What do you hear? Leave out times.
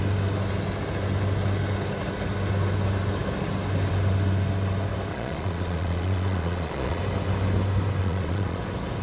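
Kubota DC70 Plus combine harvester running under load, its diesel engine and threshing machinery making a steady drone.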